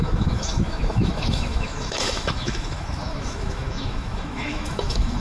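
A single sharp, loud pop about one and a half seconds in, a pitched baseball smacking into the catcher's mitt, with a fainter click a few seconds later. Birds chirp faintly throughout.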